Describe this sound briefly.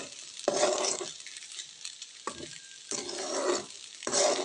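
Ragi flour frying in ghee in a metal pan, sizzling steadily.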